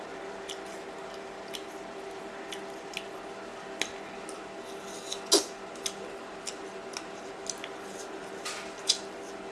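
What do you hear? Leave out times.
Close-miked eating of caramel-dipped apple slices and grapes: scattered small wet clicks and chewing smacks.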